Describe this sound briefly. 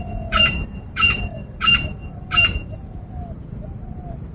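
Grey francolin calling.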